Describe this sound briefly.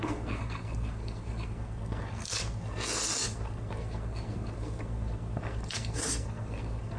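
Close-up mouth sounds of a person eating spicy cold mixed noodles.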